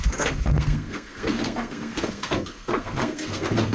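Footsteps crunching and scuffing on the loose rubble floor of a narrow hand-cut rock tunnel: a string of irregular short crunches, with a few heavy low thumps in the first second.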